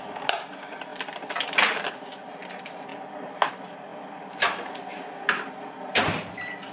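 Kitchen handling sounds: a string of separate sharp clicks and knocks as a bowl of butter is put into a microwave, ending about six seconds in with a deeper knock as the microwave door is shut.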